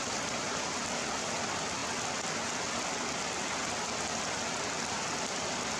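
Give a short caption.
Heavy rain falling steadily on dense forest foliage, an unbroken wash of water on leaves.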